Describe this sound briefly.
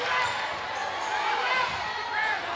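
Basketball game on a gym court: the ball bouncing on the hardwood and sneakers squeaking, under the voices of players and crowd.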